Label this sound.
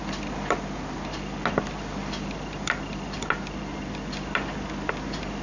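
clicks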